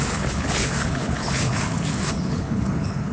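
Footsteps and rustling through long grass and weeds for about two and a half seconds. After that it goes quieter, with a few short, high chirps.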